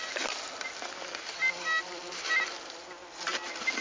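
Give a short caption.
Flies buzzing.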